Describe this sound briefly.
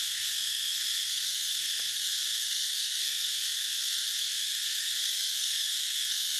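Steady, high-pitched drone of insects, unbroken throughout. A few faint, short calls fall in pitch now and then.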